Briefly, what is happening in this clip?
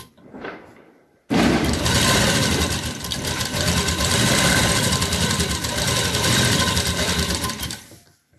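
Domestic sewing machine stitching a seam through satin fabric, in two runs.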